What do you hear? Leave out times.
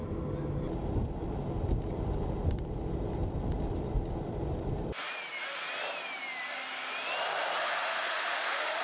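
Jet airliner engines and cabin noise heard from a seat by the wing during the takeoff and climb-out. The sound is cut together from several segments and changes abruptly each time.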